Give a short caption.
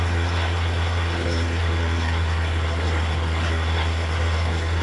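Truck-mounted borewell drilling rig running steadily: a deep, even engine drone, under a constant hiss and splash of water and cuttings blown up out of the borehole.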